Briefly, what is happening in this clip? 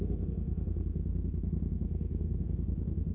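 Polaris RZR side-by-side's turbocharged engine running at low speed over rough trail, heard from inside the cab.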